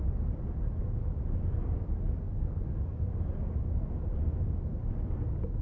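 Low, steady rumble of a container ship under way, heard from inside its bridge, with a faint steady hum above it.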